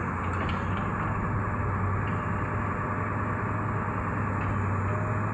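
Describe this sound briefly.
Truck-mounted crane's diesel engine running steadily with a low hum, holding a test weight during a load test. A few short knocks.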